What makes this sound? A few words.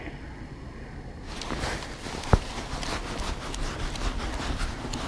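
clothing rustle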